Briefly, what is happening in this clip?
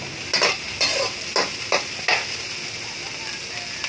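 Onions, garlic and peas sizzling in oil in a metal wok, with a steady frying hiss. A metal spatula clicks and scrapes against the pan in three runs of quick strikes as the vegetables are stirred.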